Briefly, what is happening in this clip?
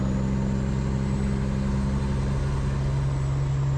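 Semi truck's diesel engine running while driving, heard from inside the cab.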